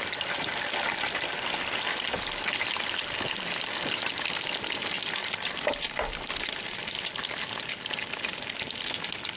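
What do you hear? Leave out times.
Eggs frying in a skillet on a camp stove: a steady loud sizzle with fine crackles.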